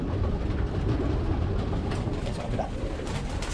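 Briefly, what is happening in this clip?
A flock of domestic pigeons feeding at a wooden trough: cooing, with many short wing flaps and sharp pecks scattered throughout, over a steady low rumble.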